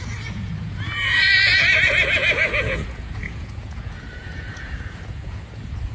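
A horse whinnying: one long call with a quavering pitch, starting about a second in and lasting some two seconds.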